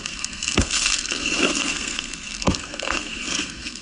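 Pick-mattock striking dry, hard soil. There are two sharp strikes about two seconds apart, with a couple of lighter knocks between.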